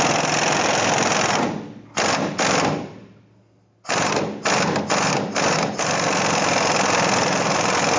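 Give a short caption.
Impact wrench with a 21 mm swivel socket hammering the upper leaf-spring shackle bolt loose.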